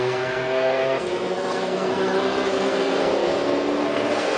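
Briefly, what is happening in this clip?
Group C sports-prototype race car engines at racing speed, several cars driving by in turn, their pitch sliding up and down as they pass.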